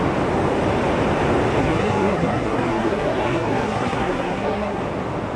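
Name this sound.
river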